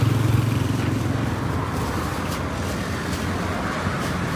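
Street traffic: a motor vehicle's engine runs close by, its low hum loudest in the first second and then easing, over steady road noise.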